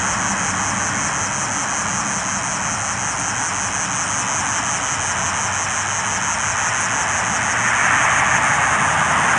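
Evening insects chirping in a steady, evenly pulsing high chorus, over a steady outdoor hiss that grows a little louder about seven and a half seconds in.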